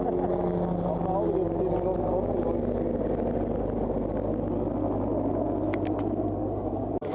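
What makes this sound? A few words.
generator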